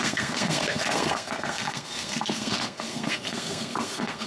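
Pages of a paper instruction manual being flipped and handled, a quick run of papery rustles and flicks, loudest in the first second or so.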